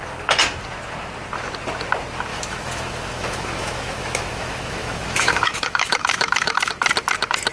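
Bronze wire brush scrubbing a hot forged-iron leaf hook on the anvil in quick rasping strokes, starting about five seconds in. Brushing the iron at black heat leaves a bronze patina on it. A few light clinks of metal come earlier.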